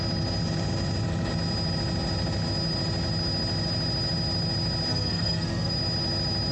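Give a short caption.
Aircraft engine drone heard from inside the cabin, steady and unbroken, with a constant thin high whine over it.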